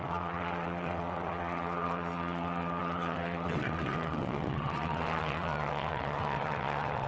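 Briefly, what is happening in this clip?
Piston engines and propellers of two Auster light aircraft, an AOP.6 and a T7, flying past overhead in a steady drone.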